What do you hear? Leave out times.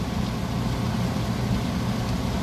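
1953 Philco-York console air conditioner running and cooling.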